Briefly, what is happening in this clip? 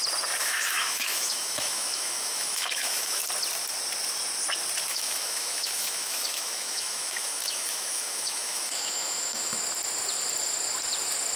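Insects chirring steadily in a high, even drone, with irregular sharp clicks and knocks scattered through it.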